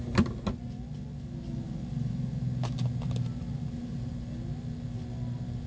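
Steady hum of a hot air rework gun's blower running. Sharp clicks come at the start and about half a second in, then a few fainter ticks about three seconds in, from handling the tablet and prying at its screen.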